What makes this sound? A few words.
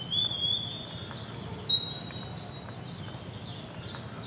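bird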